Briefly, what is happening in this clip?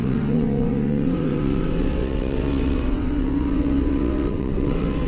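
GM LFX 3.6-litre V6 in a Mazda MX-5 at hard throttle, heard from inside the cabin: the revs climb steadily through the gears and drop sharply at each gearshift.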